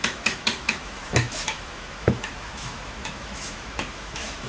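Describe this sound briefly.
A fork beating eggs in a ceramic bowl.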